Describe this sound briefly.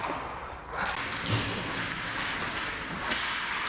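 Ice hockey play: skate blades scraping and hissing on the ice, broken by sharp knocks and thuds of sticks, puck, boards and goal at irregular moments.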